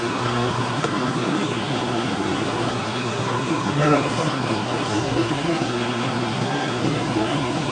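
Steady hum of shop ventilation, an even noise with a few faint steady tones, broken by a couple of faint clicks.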